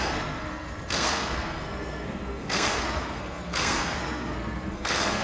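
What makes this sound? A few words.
spray gun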